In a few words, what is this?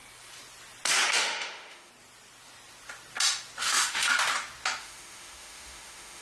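rifle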